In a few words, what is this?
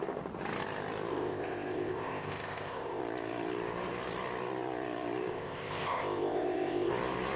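motorcycle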